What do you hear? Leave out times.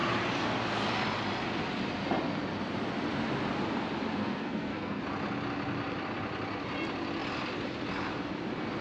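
Street traffic: steady vehicle noise.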